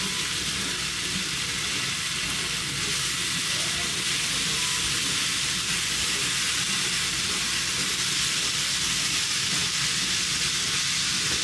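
Bacon frying on a griddle, a steady sizzle.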